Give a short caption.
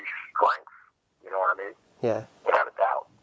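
A man's voice over a telephone line, in short phrases with brief pauses.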